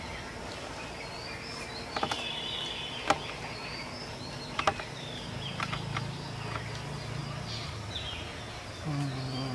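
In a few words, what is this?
birds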